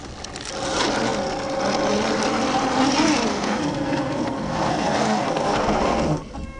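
RC scale off-road truck's electric motor and gears whining as it crawls through mud, the pitch wavering with the throttle. It dies down about six seconds in.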